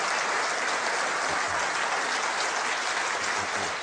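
An audience applauding, a dense, steady clapping throughout.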